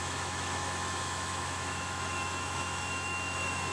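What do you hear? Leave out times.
A fire truck's engine runs its pump at a steady drone, feeding the hoses.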